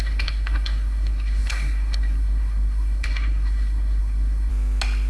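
Computer keyboard typing in scattered, irregular key clicks over a steady low mains hum.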